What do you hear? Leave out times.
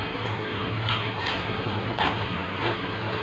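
Close-up crunching and chewing of raw vegetables dipped in sambal, about seven crisp crunches at uneven intervals.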